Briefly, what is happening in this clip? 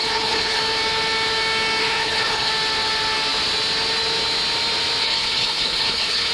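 Electric wood router running and cutting a groove in a wooden board: a loud, steady high-pitched motor whine.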